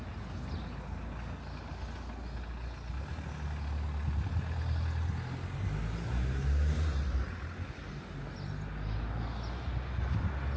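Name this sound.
vehicle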